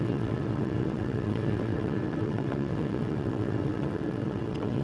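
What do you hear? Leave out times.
Steady drone of a car ferry underway, its engines and machinery humming evenly under a constant rushing noise.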